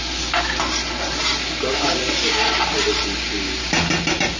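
A metal spoon clinking and scraping as cornstarch is scooped out of its container, with two clinks about half a second in and a quick run of four or five taps about three and a half seconds in. Food sizzles in a pan underneath.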